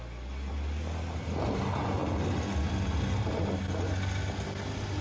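Land Rover LR2's engine pulling under load on a steep climb, joined about one and a half seconds in by a loud rough scrabbling of the tyres spinning and churning through loose dirt and rock.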